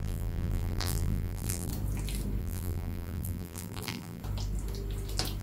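Hands squishing raw chicken pieces through a thick tandoori-spice marinade in a glass bowl: faint, wet squelches with scattered small clicks, over a steady low hum.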